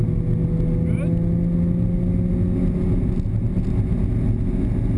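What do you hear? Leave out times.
Lotus Elise SC's supercharged four-cylinder engine heard from inside the cabin, pulling hard on track.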